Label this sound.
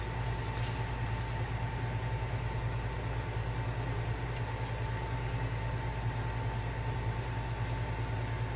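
hum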